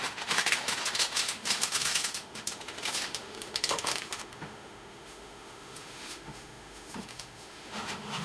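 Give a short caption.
A metal masher clattering and scraping against a pan in quick bursts with short pauses, as boiled kale and potatoes are mashed and mixed.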